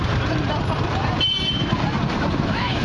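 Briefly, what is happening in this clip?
Motor vehicle engine running steadily while driving along a road, with people's voices talking over it.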